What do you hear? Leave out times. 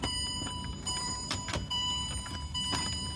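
Plastic instrument cluster and dashboard trim of a 2007 Range Rover Sport being handled and worked loose by hand.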